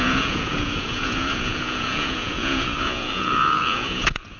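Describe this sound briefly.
2003 Yamaha YZ250F single-cylinder four-stroke dirt bike engine being ridden hard, its pitch rising and falling over and over as the throttle is worked.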